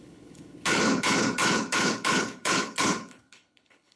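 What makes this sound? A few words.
blank pistol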